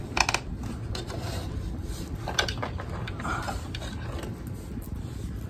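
Plastic grille clicking and knocking against a 5th-gen Camaro's plastic bumper cover as a ZL1 1LE-style grille is pressed into place by hand, its tabs clicking into their spots. A quick run of sharp clicks comes about half a second in, then a few scattered clicks and soft rustles.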